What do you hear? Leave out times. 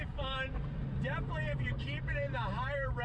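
The 2019 Fiat 124 Spider Abarth's 1.4-litre turbocharged inline-four running under way, heard from the open cockpit with wind and road noise.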